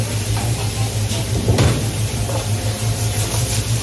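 A single sharp knock a little under two seconds in, over a steady low hum.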